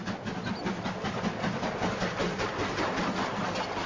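Steam locomotive working past with its coaches, its exhaust chuffing in a quick, even rhythm.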